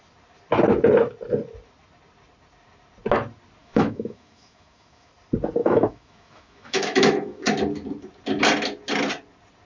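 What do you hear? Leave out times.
Hand work at a stopped wood lathe: a turned wooden workpiece being knocked and fitted into a metal four-jaw chuck, and the chuck tightened with its key. The result is an irregular run of wooden knocks, clunks and metallic clicks and rattles, with a few sharp knocks standing out.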